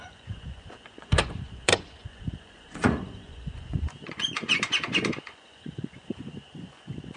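Work at an outdoor wood-fired boiler: a few sharp knocks and clanks from the firebox door and firewood, then a quick run of rattling clicks about four and a half seconds in. A low rumble underneath stops about four seconds in.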